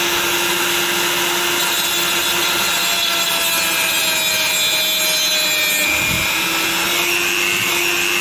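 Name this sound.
rotary tool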